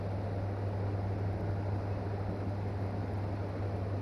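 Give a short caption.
A railway locomotive running steadily nearby: a constant low hum over even mechanical noise that neither builds nor fades.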